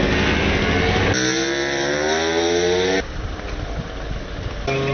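Engines running in a few short clips cut together, with abrupt changes between them. In the middle clip the engine climbs steadily in pitch for about two seconds.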